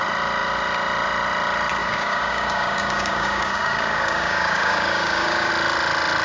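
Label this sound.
vacuum sealer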